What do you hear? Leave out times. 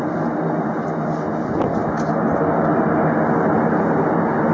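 Rockwell B-1B Lancer's four turbofan engines running, heard from afar as a steady rumble.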